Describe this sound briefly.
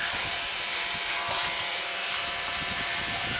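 Cordless hair clipper running with a steady buzz, cutting hair over a comb.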